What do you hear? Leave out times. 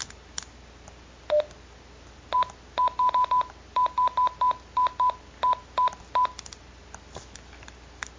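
Keypad beeps from a Relm RPV3600A+ portable two-way radio as its buttons are pressed: dozens of short single beeps in irregular runs, nearly all at one pitch with a few lower beeps among them.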